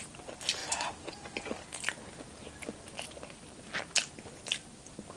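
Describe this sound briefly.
Close-up crunching and chewing of crispy deep-fried pork intestine (chicharon bulaklak): irregular sharp, crackly crunches between quieter chewing.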